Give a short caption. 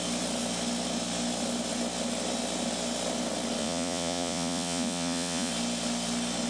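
Wire wheel running steadily while a rusty, sticking brake caliper slide pin is scoured clean on it: a steady motor hum under a scratchy brushing noise.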